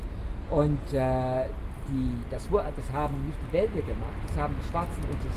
Excerpts from a nightly walk through Brussels with Stephaan; a bit of out-door tourism during a study trip on EU migration-/control policy with Iris and Nadine of v.f.h.